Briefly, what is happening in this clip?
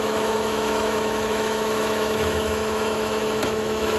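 Metal-cutting band saw running and cutting through a steel two-stroke expansion-chamber exhaust pipe: a steady motor and blade hum, with a few short sharp clicks.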